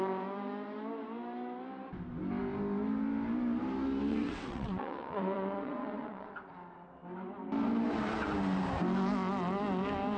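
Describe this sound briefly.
Honda Civic rally car's engine revving hard, the revs climbing and dropping again and again through gear changes and tight corners. It comes in several separate passes with abrupt breaks between them.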